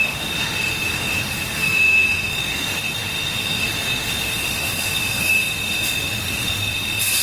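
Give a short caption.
Double-stack intermodal freight train's well cars rolling past with a low rumble.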